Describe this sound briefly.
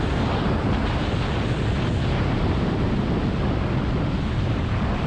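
Wind buffeting a GoPro action camera's microphone, with skis scraping and hissing over packed snow on a fast downhill run.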